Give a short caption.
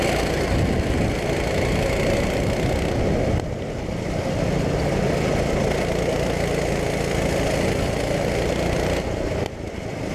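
Performance go-kart's small engine running hard on track, heard from on board, its pitch rising and falling.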